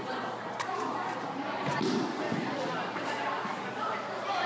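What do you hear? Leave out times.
Many boys' voices chattering and calling out in a large hall.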